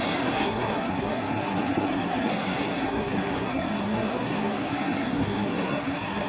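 Railcars of a CSX maintenance-of-way work train rolling past, with a steady, unbroken sound of wheels running on the rails.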